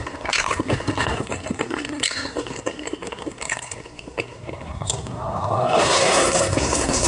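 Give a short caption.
Close-up mouth sounds of chewing soft, saucy macaroni, with a wooden spoon scraping and knocking against the pan as mouthfuls are scooped up.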